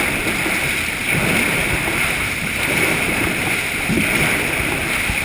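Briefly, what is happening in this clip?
Dragon boat paddles churning the water of an indoor paddling tank: a steady wash of splashing as the crew strokes together.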